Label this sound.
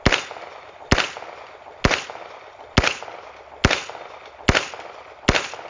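gunshot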